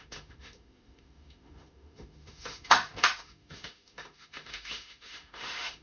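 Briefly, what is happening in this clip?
A plastic Blu-ray case and its packaging being handled: scattered faint clicks, scrapes and rustles.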